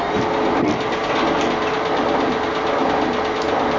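Milling machine running with a steady hum at one pitch, with a single sharp click about a second in.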